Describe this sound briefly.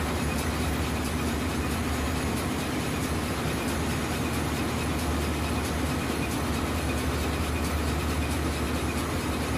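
Ship's inline marine diesel engine running steadily in the engine room: a loud, unchanging deep drone with a constant machinery hiss over it.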